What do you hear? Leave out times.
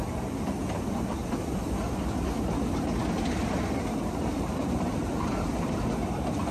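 Ride noise heard from inside a narrow-gauge steam railway carriage on the move: a steady rumble and clatter of the coach running over the track, with short high squeals coming and going.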